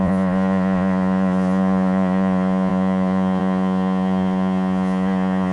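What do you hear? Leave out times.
STH-10 outdoor warning siren sounding a steady alert tone, a rich multi-note sound whose pitch sinks slowly throughout while it gradually gets quieter.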